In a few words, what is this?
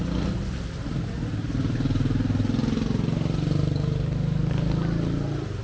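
motor vehicle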